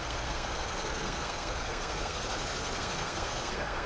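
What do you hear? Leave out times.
Small waterfall rushing steadily over a low rock ledge into a river.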